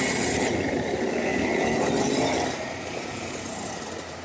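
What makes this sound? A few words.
kart engine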